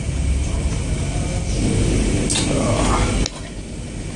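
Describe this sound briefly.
Bamboo skewers clicking and tapping lightly as tempeh cubes are pushed onto them, with three sharper knocks spread through, over a steady low background hum.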